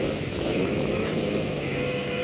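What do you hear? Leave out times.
Snowmobile engine running under load while riding through deep snow, its pitch rising and falling with the throttle.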